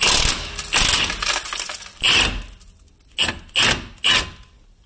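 18 mm socket wrench turning loose the top bolt that holds a front brake caliper, in six short grating strokes of ratcheting and metal rubbing, one of them about twice as long.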